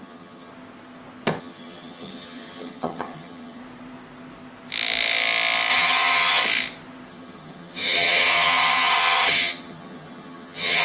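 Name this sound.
pneumatic graver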